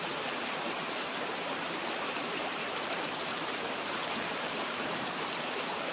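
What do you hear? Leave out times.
Steady, even rushing hiss of outdoor background noise, like running water.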